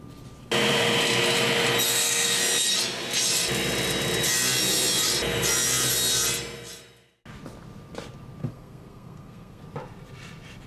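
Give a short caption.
Table saw cutting through a stack of thin plywood pieces.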